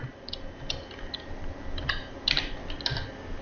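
Typing on a computer keyboard: about a dozen separate keystrokes at uneven spacing.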